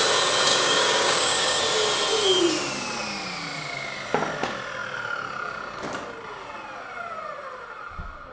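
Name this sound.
table saw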